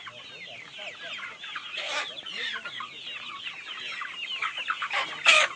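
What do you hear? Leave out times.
A large flock of chickens clucking and calling all together in a dense, continuous chorus. A few brief, sharp, louder sounds stand out.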